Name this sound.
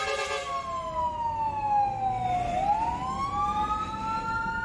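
fire engine siren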